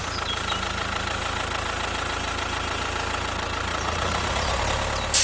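Tractor engine running steadily with a low rumble. A short hiss comes near the end, and the engine stops just after it.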